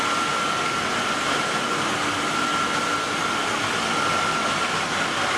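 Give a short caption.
Pyrolysis plant machinery running: a steady, loud mechanical noise with a constant high whine over it.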